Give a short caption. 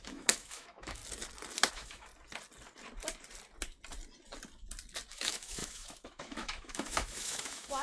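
Pokémon card premium collection boxes being handled and pried open: a busy run of clicks, crinkles and knocks from cardboard and plastic packaging.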